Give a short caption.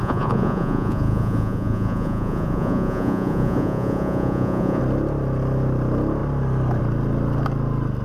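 ATV engine running steadily under load through tall grass and brush, with a few sharp clicks along the way.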